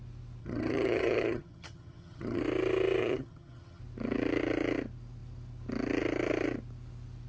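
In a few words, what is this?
cat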